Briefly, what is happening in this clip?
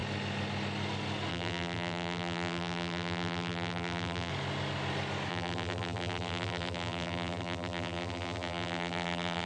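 Greenmech Safe-Trak tracked woodchipper's engine running steadily at an even pitch while it drives the machine on its tracks.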